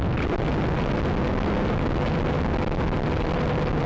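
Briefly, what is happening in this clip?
A camera drone's motors and propellers running, very loud and close through its own onboard microphone: a steady buzzing hum that wavers slightly in pitch.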